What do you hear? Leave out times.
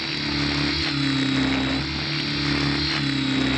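Align T-Rex 600 Pro RC helicopter heard from a camera on its own airframe: a loud drive whine and rotor noise.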